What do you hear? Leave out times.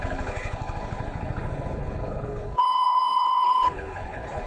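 Riding noise from a scooter in traffic: wind buffeting the microphone, with a motorcycle engine running alongside.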